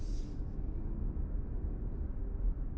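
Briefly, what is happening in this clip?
Car interior road and engine noise while driving, a steady low rumble with a few brief swells of hiss.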